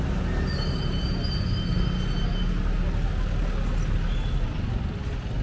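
Busy street traffic: motor tricycles, motorcycles and a truck running close by, a steady low engine rumble, with a thin high tone held for about two seconds near the start.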